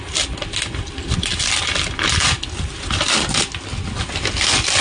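Plastic courier mailer with packing tape being torn open by hand: a series of short tearing and crinkling bursts, the loudest near the end.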